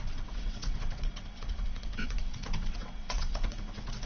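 Typing on a computer keyboard: quick, irregular key clicks, over a steady low electrical hum.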